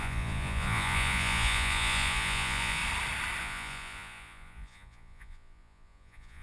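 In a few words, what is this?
wind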